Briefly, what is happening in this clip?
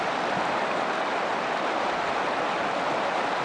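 Fast, shallow river rapids rushing over rocks in a steady, even rush of water.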